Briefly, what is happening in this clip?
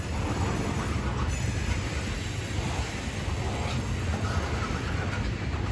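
Tank cars of a freight ethanol train rolling past on the rails: a steady low rumble of steel wheels on track, with brief sharper wheel noises now and then.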